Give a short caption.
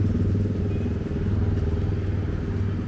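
Street traffic.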